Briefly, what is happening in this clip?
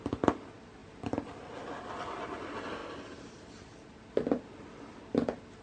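Cardboard shipping box being handled and opened by hand.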